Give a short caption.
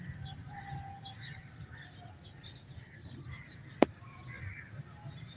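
Near-quiet open air with faint birds chirping over a low steady background rumble.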